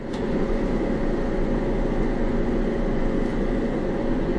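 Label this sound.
train ambience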